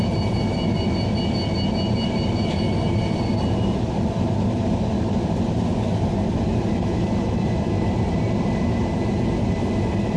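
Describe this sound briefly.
Interior running noise of a Queensland Rail NGR, a Bombardier-built electric multiple unit: a steady low rumble from the moving car.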